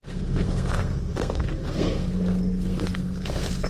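Footsteps over dry leaves and twigs on bare ground, with one sharp snap about one and a half seconds in, over a steady low hum.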